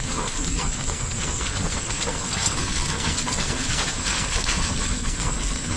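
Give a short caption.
Bicycle rolling along a dirt farm trail, with continuous tyre crunch and small rattling clicks over a low rumble of wind on the microphone. The dogs run alongside, and a steady high hiss sits over everything.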